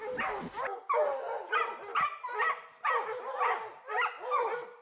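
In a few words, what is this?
hounds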